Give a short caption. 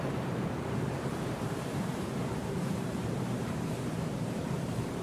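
Steady rushing noise aboard a moving canal tour boat, wind and water against the hull and microphone, with a faint low hum of the boat's engine underneath.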